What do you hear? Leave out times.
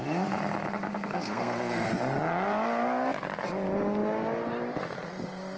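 Mitsubishi Lancer Evolution IX's turbocharged four-cylinder launching hard on a drag strip.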